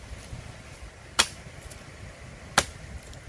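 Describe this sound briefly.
Heavy SK85-steel cleaver-style chopper (WorkTuffGear C.U.M.A. King Destructo) chopping into a green wooden branch.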